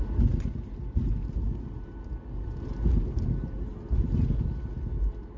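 Cabin noise of a Boeing 737-8200 taxiing slowly on the ground: an uneven low rumble with a faint steady whine from the engines at taxi idle, and a couple of light clicks.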